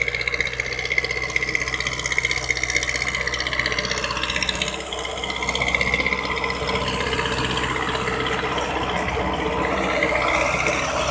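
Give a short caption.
Powertrac 4455 BT Plus tractor's diesel engine running steadily under load while driving a rotavator through dry soil.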